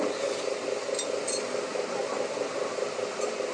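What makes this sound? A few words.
hand tools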